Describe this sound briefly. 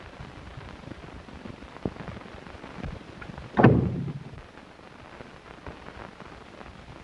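Crackling hiss of an old 1930s film soundtrack.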